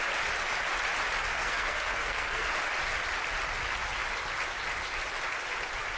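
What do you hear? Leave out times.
Crowd applauding at the main engine cutoff and stage separation of a Falcon 9 launch, the clapping slowly fading away.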